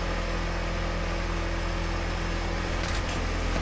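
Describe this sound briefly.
Steady low hum and whir of the tent's heater and the small fan on top of it running.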